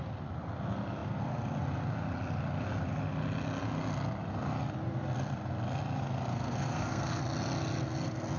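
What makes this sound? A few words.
power boat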